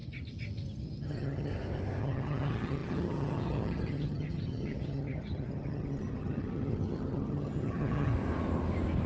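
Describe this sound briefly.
A motor vehicle passing close by.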